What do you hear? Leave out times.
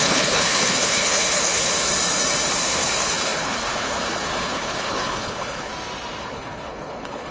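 A passenger train running through the station: a steady rail rumble that slowly grows.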